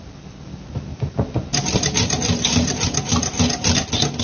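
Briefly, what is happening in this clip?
A few light clicks of a utensil on a glass bowl.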